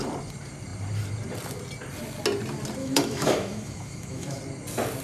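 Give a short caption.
Sharp knocks and clicks as cooked prawns and a hand strike a plastic basin and a plate, about six in all.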